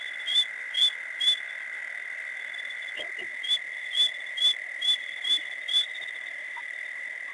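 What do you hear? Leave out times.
Night chorus at a waterhole: a steady high-pitched trill underneath.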